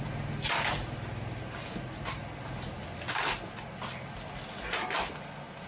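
Items being handled and shifted inside a cardboard shipping box: several short rustles and scrapes, the strongest about half a second in and again around three and four and a half seconds in, over a low hum.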